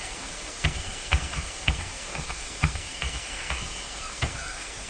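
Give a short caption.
Computer keyboard being typed on: faint, irregular keystroke clicks at an uneven typing pace.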